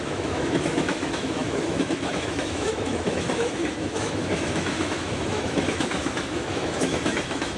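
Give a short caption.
Freight cars of a CN freight train rolling steadily past: a continuous rumble and clatter of steel wheels on the rails.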